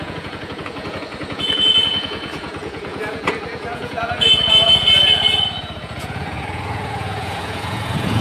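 Motorcycle engine running at low road speed with a steady rapid firing pulse. Two short horn beeps sound, about one and a half seconds in and again around four and a half seconds in.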